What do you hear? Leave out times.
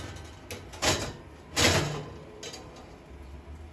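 Cookware clatter.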